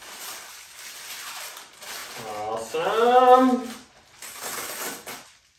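A rolled-up kite being handled and unrolled, its fabric rustling softly in two stretches. In between, about two seconds in, there is a short wordless voiced sound like a hum that rises and falls in pitch.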